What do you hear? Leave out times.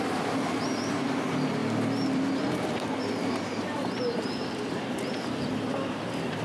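Street ambience.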